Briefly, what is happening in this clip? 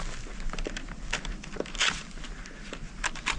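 Snow crunching and scraping in irregular ticks and scuffs.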